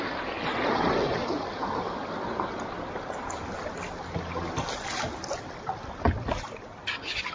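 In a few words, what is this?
river water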